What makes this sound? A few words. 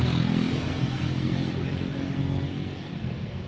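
engine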